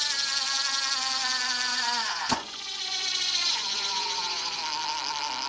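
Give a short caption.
Power driver running a long screw into a wooden hive box corner.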